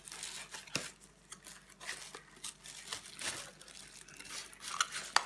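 Plastic wrapping crinkling and a cardboard box rustling as a wrapped object is pulled out of it, with a few sharp taps and knocks about a second in and twice near the end.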